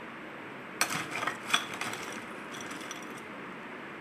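Crushed ice being spooned into a tall drinking glass, ice and a metal spoon clinking against the glass a few times in quick succession about a second in.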